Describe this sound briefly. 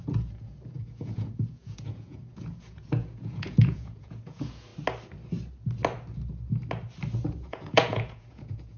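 Hand-held Irwin pipe cutter being spun around and tightened on a plastic Flowtite shutoff valve collar: irregular scraping and clicking as the cutting wheel scores the plastic, with a few louder knocks from the tool and fitting being handled.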